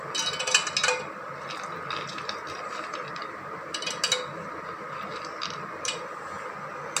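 Curry leaf berries dropped by hand into a steel kadai, making scattered light clicks and taps against the metal over a faint steady hiss.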